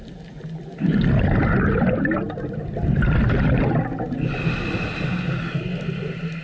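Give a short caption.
Scuba breathing through a regulator underwater.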